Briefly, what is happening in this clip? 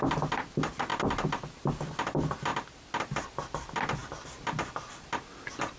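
Dry-erase marker writing on a whiteboard: a fast, uneven run of short strokes and taps as each letter is drawn.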